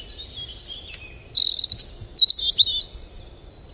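A songbird chirping and singing: short high whistled notes and a rapid trill. It grows loud about a second in and fades toward the end.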